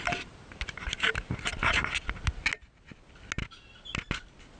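Scattered knocks, scrapes and clicks of movement and handling, with a few sharp, isolated taps late on.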